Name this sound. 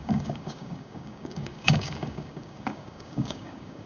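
plastic parts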